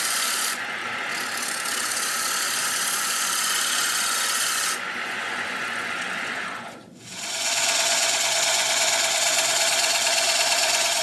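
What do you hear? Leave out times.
Wood lathe running while a bowl gouge cuts the outside of a spinning wooden bowl, a steady rushing hiss of the cut over the motor's hum.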